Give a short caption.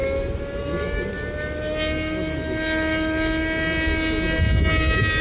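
Rossi .53 two-stroke glow engine with a tuned pipe on an RC model plane, running steadily with its pitch creeping slowly upward.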